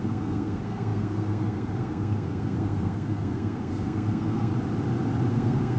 monheim, klappertorstr, fischräucherei
hochfahren der lüftung im langen kamin
morgens im frühjahr 07
soundmap nrw - social ambiences - sound in public spaces - in & outdoor nearfield recordings
klappertorstr, fischräucherei weber